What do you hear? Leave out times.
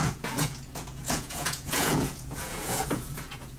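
A cardboard shipping box being opened by hand and its contents handled: irregular rustles, scrapes and sharp knocks.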